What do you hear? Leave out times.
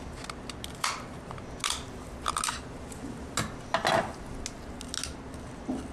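Cooked lobster shell being cracked and pulled apart by gloved hands.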